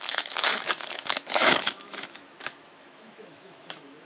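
Foil wrapper of a Panini Contenders Draft Picks trading-card pack crinkling loudly as it is handled and opened by hand for about two seconds, followed by a few faint crackles.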